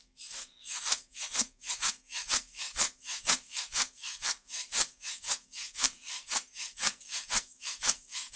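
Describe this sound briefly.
Sand shaken back and forth inside a small plastic bottle close to the microphone.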